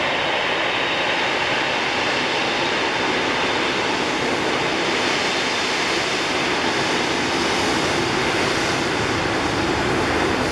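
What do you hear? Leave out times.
Boeing 747 jet engines running at low taxi power: a steady, unbroken jet noise.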